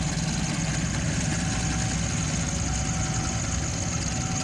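Diesel train engine idling with the train at a standstill: a steady low drone.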